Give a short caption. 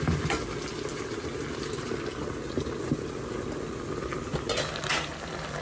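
Food sizzling steadily as it fries in a pan, with a spoon stirring and knocking against the pan.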